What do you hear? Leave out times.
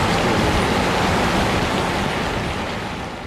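Union Pacific steam excursion train's passenger cars rolling past at speed, a steady rumble and rush of wheels on rails.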